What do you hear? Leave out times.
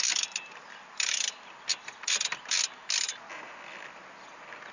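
Socket ratchet clicking in short bursts of strokes, tightening the steering-column nut that holds a Works Bell short hub.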